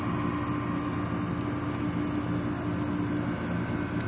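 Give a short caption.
Steady mechanical drone with a low, even hum that neither rises nor falls.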